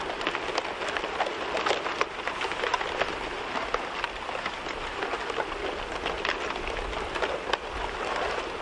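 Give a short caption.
Thin plates of fresh lake ice breaking and stacking against the shore as the floe is pushed in: a steady, dense crackle of countless small clicks and clinks.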